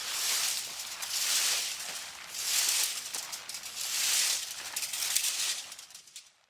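Rake sweeping through dry fallen leaves, a crackly rustle swelling and fading about once every second and a half, dying away near the end.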